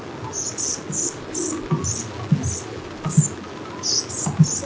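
Soft computer mouse clicks and light knocks, a few each second, with short high-pitched chirps repeating about twice a second behind them.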